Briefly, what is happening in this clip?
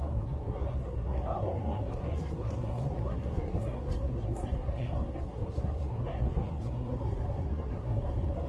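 Inside a Bristol RELH coach under way: the rear-mounted diesel engine and drivetrain give a steady rumble, with a thin steady whine running above it. Passengers chat quietly in the background.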